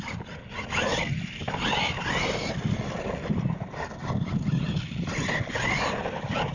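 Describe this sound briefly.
Radio-controlled monster truck running on a dirt course, its electric motor whining up and down in short rising pulls as it drives, tumbles and lands.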